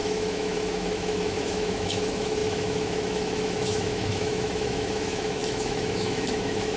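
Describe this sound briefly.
Soft wet chewing and scattered small clicks of sea grapes (lato) being eaten by hand, over a steady low electrical hum.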